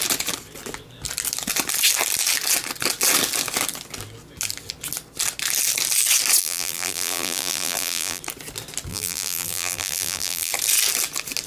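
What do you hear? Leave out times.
Foil hockey card packs being torn open and their wrappers crinkled and dropped, one pack after another, in repeated bursts of crackling with short pauses between.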